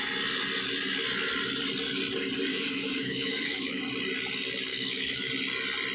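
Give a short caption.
Motorcycle-tricycle engine running steadily under a broad hiss.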